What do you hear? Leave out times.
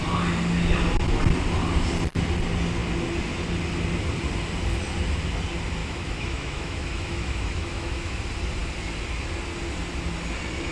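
Tokyo Metro Ginza Line subway train pulling into an underground station.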